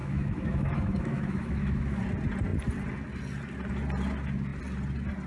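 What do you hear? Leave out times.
Low, steady rumble of wind buffeting the microphone, mixed with the rolling noise of a bicycle on a paved trail.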